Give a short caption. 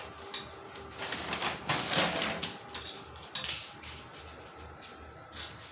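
Brown pattern paper rustling and crinkling as it is moved and smoothed over a glass tabletop, in irregular swishes.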